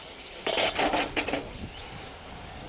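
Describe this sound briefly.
Voices talking in the distance in irregular bursts, with stretches of high hiss and a short rising high whine from electric radio-controlled touring cars running on the track.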